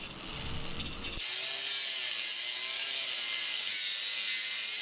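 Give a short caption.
Electric angle grinder with a cut-off disc cutting through the eyelet end of a steel parking brake cable.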